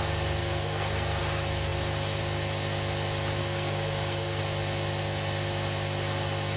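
Aoyue 968 hot air station running, its fan blowing a steady whir and hiss of air through the nozzle with a faint steady hum.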